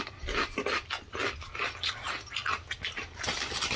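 A person chewing a mouthful of crunchy ridged potato chips (Flamin' Hot Ruffles) with the mouth closed: a steady run of quick crunches, several a second.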